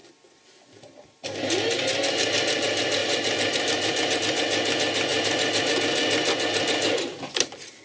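Necchi domestic sewing machine stitching a seam at a steady speed with a fast even rhythm of needle strokes, starting about a second in and stopping near the end, followed by a few light clicks as the fabric is handled.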